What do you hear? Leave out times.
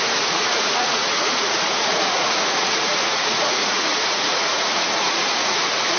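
Small waterfall falling down a rock face into a pool: a steady, unbroken rush of water.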